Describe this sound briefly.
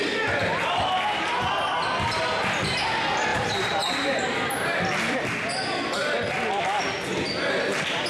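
A basketball being dribbled on a hardwood gym floor amid constant indistinct spectator chatter and calls in a large echoing gym.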